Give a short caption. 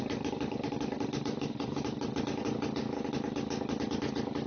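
A Sachs Stamo single-cylinder two-stroke stationary engine running steadily, with a fast, even popping beat.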